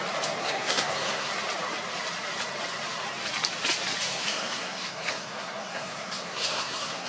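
Dry leaf litter rustling and crackling with a few sharp snaps as a monkey moves across the forest floor, over a steady background hiss.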